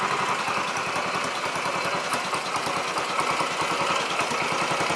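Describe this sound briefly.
Royal Enfield Bullet 500's single-cylinder four-stroke engine idling steadily.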